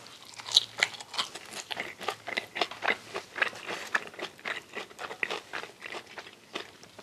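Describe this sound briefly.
Close-miked chewing of french fries dipped in gravy: a dense run of crunches and chewing sounds, thinning briefly a few times.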